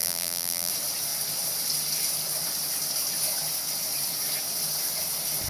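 Steady hissing rush of falling water, with droplets coming down on a cat, cutting off abruptly near the end.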